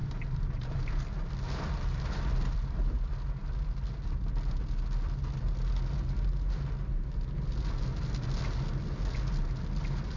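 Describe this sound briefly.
Rain pattering on a moving Suzuki Alto, heard from inside the cabin over the steady low hum of its engine and tyres on a wet road.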